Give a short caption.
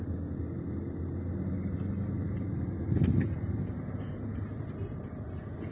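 Steady interior rumble of a Toyota car's engine and tyres while driving slowly in town traffic, heard from inside the cabin.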